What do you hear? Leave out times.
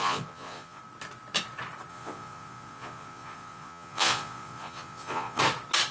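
Paper trimmer cutting a strip of glitter cardstock: a click.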